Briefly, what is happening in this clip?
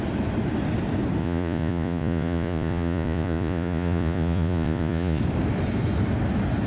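CSX double-stack intermodal freight cars rolling past: a steady, loud noise of steel wheels running on the rails.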